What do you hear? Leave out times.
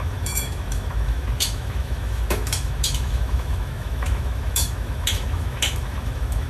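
Chopsticks clinking and tapping against a metal wok while stirring noodle soup, about a dozen irregular sharp clicks, over a steady low rumble.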